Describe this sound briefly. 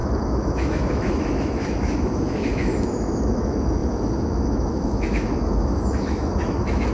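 Steady, unbroken high-pitched trilling of insects in a bamboo grove, over a low rumble. Scattered soft rustles and crackles and a few short, high chirps come and go.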